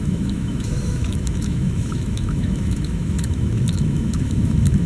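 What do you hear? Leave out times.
Baby macaque chewing and nibbling on a dry leaf, heard as irregular small clicks, over a steady low rumble.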